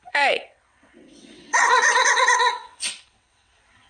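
A baby vocalizing: a short squeal that falls in pitch near the start, then a longer, louder squeal with a wavering pitch about two seconds in.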